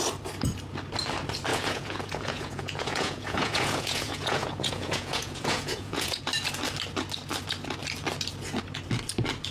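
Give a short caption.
Eating sounds: loud open-mouthed chewing and lip smacking, with chopsticks and spoons clicking against porcelain bowls and plates, over a low steady hum.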